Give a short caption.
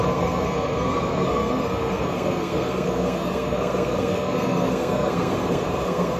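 Handheld propane torch burning steadily with an even rushing flame noise while it heats an aluminum branding iron.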